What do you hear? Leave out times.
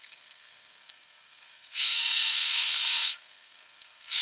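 Drilling-machine spindle running a small twist drill as it pecks into a deep hole, a steady high whine.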